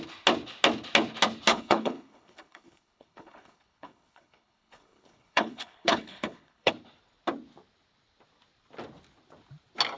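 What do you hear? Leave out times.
Short wooden club hammering bamboo crosspieces into the joints of a bamboo house frame.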